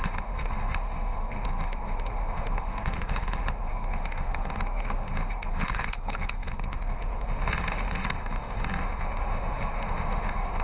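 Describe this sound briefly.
Wind rushing over an action camera's microphone during a fast bicycle descent, a loud steady rush with tyre noise on the asphalt underneath.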